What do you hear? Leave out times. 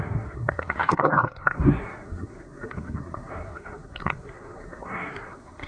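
Water splashing and sloshing around a person swimming, in irregular bursts.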